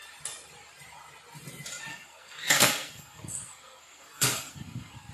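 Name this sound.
sewing machine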